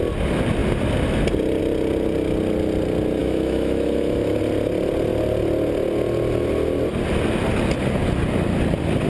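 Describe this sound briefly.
Sodi rental go-kart engine heard onboard at racing speed, its note rising as it accelerates along the straights and falling back as it lifts for corners, over and over. Several times the engine is covered by a brief burst of rushing, rattling noise.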